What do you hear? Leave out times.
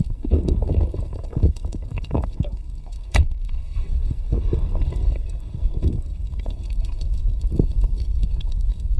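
Underwater sound picked up by a diver's camera.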